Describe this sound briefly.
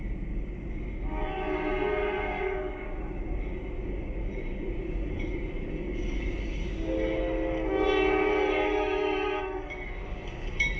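Diesel freight locomotive's multi-chime air horn sounding a series of long blasts with a shorter one between them as the train nears a grade crossing.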